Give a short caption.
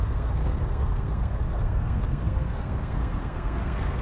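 Steady low rumble of a vehicle being driven: engine and road noise.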